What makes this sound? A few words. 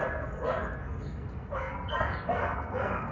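dog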